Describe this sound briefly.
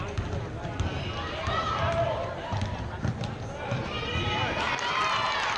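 Basketball being dribbled on a hardwood gym floor, with repeated irregular bounces, amid the shouting voices of young players and spectators in the gym.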